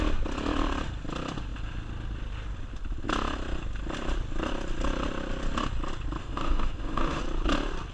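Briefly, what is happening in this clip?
Kawasaki KX450 four-stroke single-cylinder dirt bike engine running hard on a rough trail, its pitch rising and falling as the throttle opens and closes. Frequent knocks and rattles come from the bike over the uneven ground.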